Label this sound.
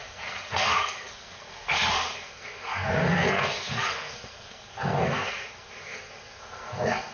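dog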